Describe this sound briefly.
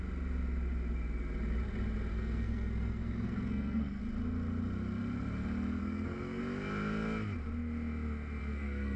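Kawasaki Z800 inline-four motorcycle engine running at speed, its pitch rising and falling with the throttle.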